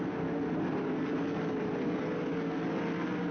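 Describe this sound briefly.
Several 410 sprint cars' methanol V8 engines at racing speed, overlapping, their pitch rising and falling without a break as they lap the dirt oval.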